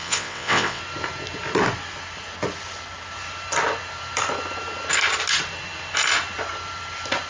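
Plastic K'nex rods and connectors clicking and knocking against each other and the wooden tabletop as they are handled and snapped into place: scattered, irregular sharp clicks, the loudest about one and a half seconds in.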